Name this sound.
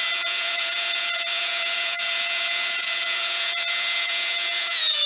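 planer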